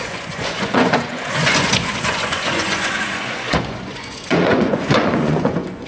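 FRC robot driving over plywood ramps and obstacles, its metal frame and wheels clattering and banging on the wood in a series of sharp knocks, the sharpest just before the middle.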